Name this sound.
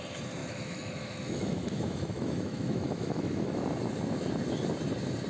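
airplane engine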